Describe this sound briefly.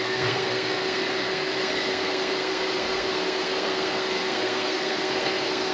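CNC machining center running while it taps a hole.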